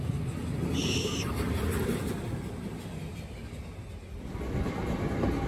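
Steam locomotive standing in a cloud of its own steam: a loud rushing of escaping steam with a low rumble, and a brief high tone about a second in. A little after four seconds it changes to the steady rumble of the steam train running on the line.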